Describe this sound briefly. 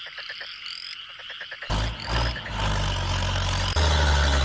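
A motor running loudly and steadily with a deep hum.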